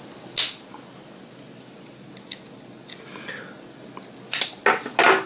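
Sharp clicks and snips of rubber bands being worked off a toy car's plastic packaging insert: a single click about half a second in, a few faint ones in the middle and a quick cluster near the end.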